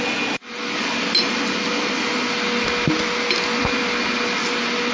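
A few light metallic clicks and clinks of a socket wrench working the bolts of the blanking plate over the AIS port on a Yamaha WR250X engine, the sharpest about three seconds in, over a steady faint hum.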